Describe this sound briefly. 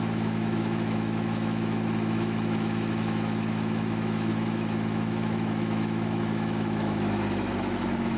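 Compact diesel farm tractor engine running under way.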